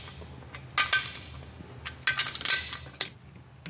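Torque wrench tightening the main-cap bolts of a Chevrolet 409 V8 block: a series of sharp metallic clicks, a pair about a second in and a quick run of them in the second half.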